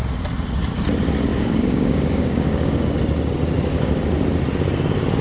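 Royal Enfield 650 parallel-twin motorcycle engine running as the bike pulls away, its pitch rising gradually from about half a second in.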